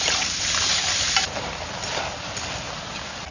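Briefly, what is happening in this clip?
Sliced king oyster mushrooms sizzling and hissing in a hot frying pan.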